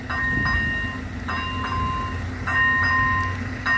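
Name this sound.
level crossing bell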